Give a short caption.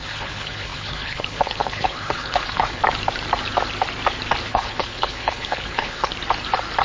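Steady running water of a river.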